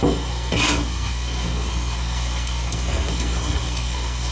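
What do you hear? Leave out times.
Steady low electrical hum with an even background hiss.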